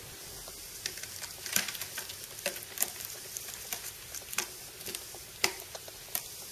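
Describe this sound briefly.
A Ragdoll kitten playing on a sisal-rope cat tree: paws and claws scratch, scuffle and tap on the rope post and the carpeted platforms.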